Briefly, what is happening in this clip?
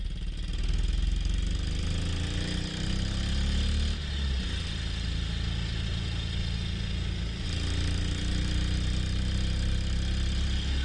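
BSA C15 Star 250's single-cylinder four-stroke engine running under way, heard from the saddle.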